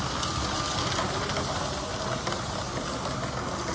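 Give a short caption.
A LEGO train motor whirring and plastic wheels rattling along plastic LEGO track as a LEGO Gordon locomotive and its coaches run round the loop.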